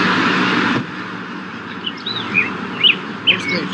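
Birds chirping: a string of short, high chirps through the second half, over a steady hiss that drops away after the first second.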